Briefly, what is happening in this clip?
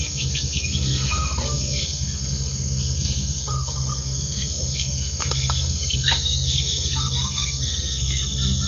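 Steady chorus of insects with short bird calls and chirps scattered throughout, and a few soft clicks.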